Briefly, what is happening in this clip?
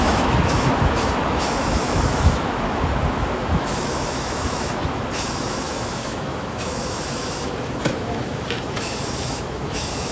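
Aerosol spray can hissing in a run of short sprays broken by brief pauses.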